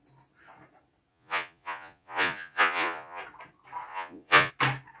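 Plastic stacking cups clattering and knocking on a tabletop as they are quickly arranged, a rapid run of short knocks. Near the end a tap bell is struck once and rings on.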